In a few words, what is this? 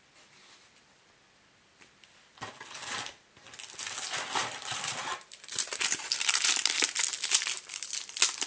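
card pack wrapper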